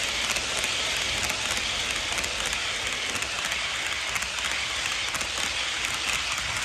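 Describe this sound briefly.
HO scale freight cars rolling past on sectional track: a steady clatter of metal wheels on the rails with rapid clicking over the rail joints.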